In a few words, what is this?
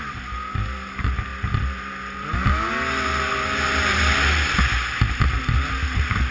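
snowmobile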